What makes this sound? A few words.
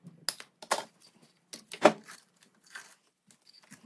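bandsaw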